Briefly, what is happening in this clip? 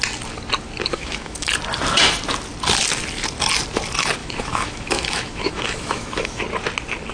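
Close-miked crunching and chewing of breaded, deep-fried cheese sticks: many crisp bites and crackles of the crumb crust.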